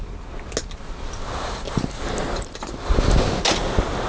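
Plastic kit parts snipped off the sprue with side cutters: two sharp snips, about a second in and near the end, with handling rustle and light knocks of parts between them.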